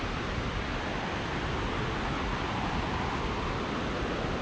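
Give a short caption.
Steady rush of white water over the rocks of a mountain stream below a waterfall.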